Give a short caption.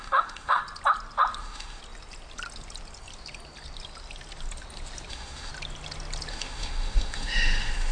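Wild turkey calls.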